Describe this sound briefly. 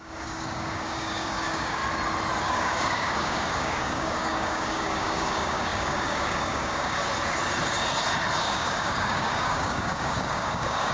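Boeing 717's Rolls-Royce BR715 turbofans running at taxi power.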